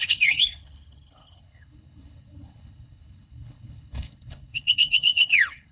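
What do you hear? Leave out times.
A caged sirtu (common iora) singing its 'nyiull' call, sliding downward in pitch and given again and again, mixed with two quick runs of about eight clipped, evenly spaced notes. This is the challenging call it uses toward a rival. Two short clicks can be heard, and a faint low hum runs underneath.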